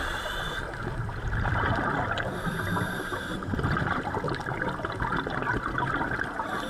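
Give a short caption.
Scuba diver breathing through a regulator, heard through an underwater camera housing.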